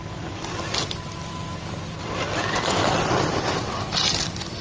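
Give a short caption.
Traxxas TRX-4 RC crawler moving over dry grass and fallen leaves.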